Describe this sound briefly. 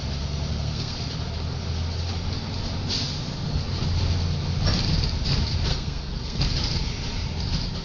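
A car driving, with a steady low engine and road rumble and scattered small knocks and rattles.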